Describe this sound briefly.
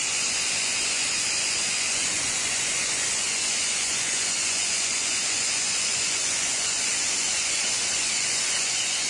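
Loud, steady whirring hiss of a running machine, such as a power tool.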